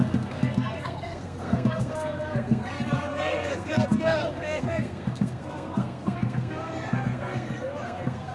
Sounds from the protest "March for our Lives" in New York City.
Zoom H6
New York, NY, USA, 24 March 2018